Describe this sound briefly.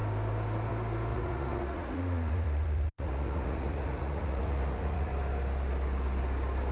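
UAZ-469 in deep mud hauling itself out on its front winch: a loud, steady mechanical drone.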